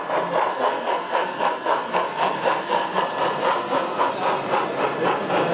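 Gauge 1 model steam train, a locomotive hauling passenger coaches, running past with a steady rhythmic pulse of about four to five beats a second.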